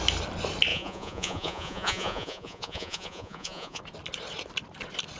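Two people eating rice and curry with their hands: wet chewing and lip-smacking, and fingers squishing the food, heard as many short irregular clicks.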